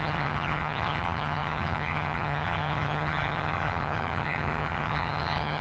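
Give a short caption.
Birds chirping over a steady outdoor hiss.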